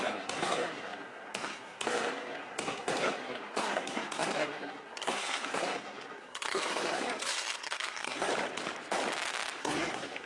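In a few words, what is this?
fireworks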